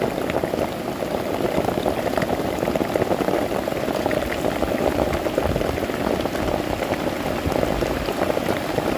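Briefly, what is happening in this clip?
Steady rain pattering close by, a dense, even crackle with no let-up.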